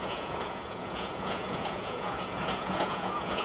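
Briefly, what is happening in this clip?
Arrow suspended roller coaster train being pulled up its chain lift hill.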